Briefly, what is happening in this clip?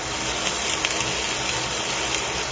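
Fish fillets sizzling on aluminium foil in a hot pan: a steady frying hiss with fine crackles, over a faint steady hum.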